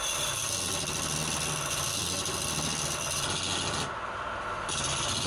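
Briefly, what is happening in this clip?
Wood lathe running steadily while a hand-held chisel cuts a spinning palm-wood blank, a rasping scrape of the tool on the wood.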